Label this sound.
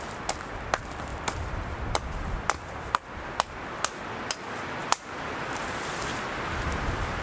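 hand saw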